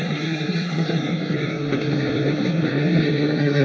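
Racing touring cars' turbocharged four-cylinder engines running on track, a steady engine note held at high revs.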